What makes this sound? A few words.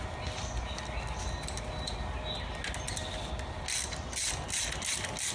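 ratchet wrench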